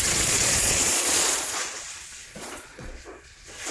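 Clear plastic bag rustling and crinkling as it is handled, for about two seconds, then fading to a few faint taps.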